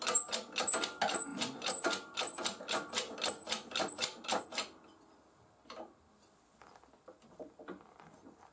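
Rapid, even mechanical clicking at about four to five clicks a second, like a ratchet or small mechanism being worked, that stops abruptly about four and a half seconds in. A few faint taps follow.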